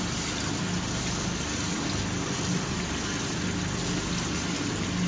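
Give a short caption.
Screw-press manure dewatering separator running: a steady mechanical noise with a low hum from its drive.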